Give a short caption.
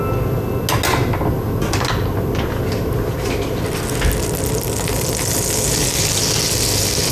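Floured chicken thighs frying in olive oil and butter in a nonstick frying pan, a steady sizzle.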